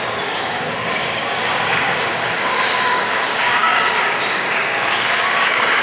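Basketball bouncing on a hardwood gym floor during play, with steady crowd chatter echoing around the hall.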